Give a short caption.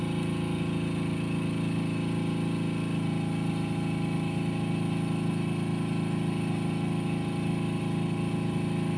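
A boat's engine running steadily with an even, unchanging low hum.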